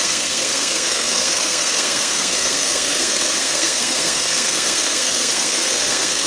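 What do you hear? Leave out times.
Vibratory tumbler for polishing gemstones running, its bowl of abrasive pellets churning with a steady, even hiss.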